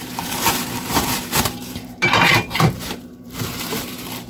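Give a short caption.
Clear plastic bags crinkling and rustling as metal tortilla bowl pans are unwrapped, with a few sharp knocks of the pans. Two knocks come first.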